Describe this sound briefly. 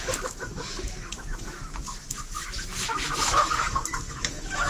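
Chickens clucking, among scattered clicks and knocks.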